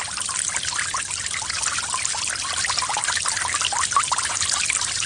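Water trickling and bubbling steadily, a dense patter of small bubbly blips.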